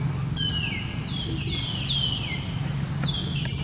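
Baby macaque crying: four thin, high calls, each falling in pitch, over about three seconds. A steady low hum runs underneath.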